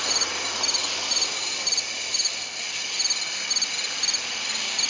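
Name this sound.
cricket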